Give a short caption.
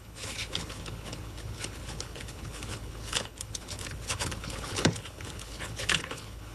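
3D-printed plastic frame parts being handled and fitted together on a cutting mat: scattered light clicks and taps of hard plastic, with a few sharper knocks.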